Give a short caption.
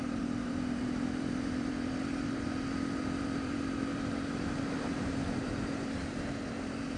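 Honda XR 250 Tornado's single-cylinder four-stroke engine running under way, heard from on the bike.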